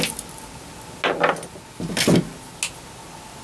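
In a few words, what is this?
wire cutters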